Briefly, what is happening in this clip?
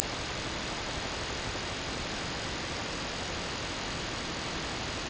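Steady, high-pitched 7998 Hz sine-wave test tone, a single pure tone held at constant level.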